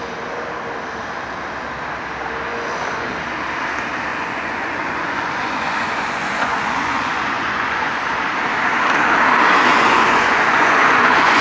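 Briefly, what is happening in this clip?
Road traffic passing close by on an overpass, about four vehicles swelling past one after another, over the growing rumble of an approaching diesel-hauled commuter train.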